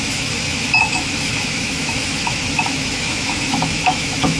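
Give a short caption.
Scattered metal clinks and scrapes as a new flanged hub and a four-groove cast pulley are handled and slid onto an electric motor's shaft.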